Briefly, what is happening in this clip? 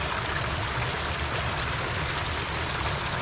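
Steady rush of running water, muddy trail runoff flowing through the rut, over a low rumble, unchanging throughout.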